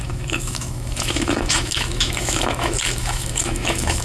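Close-up bites and chewing of boiled corn on the cob: a string of short, sharp crunches as the kernels are bitten off, starting about one and a half seconds in.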